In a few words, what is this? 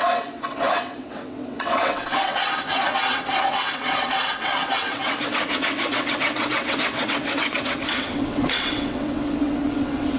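metalworking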